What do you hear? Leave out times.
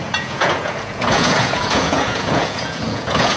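Heavy vehicle engine running steadily at a road recovery.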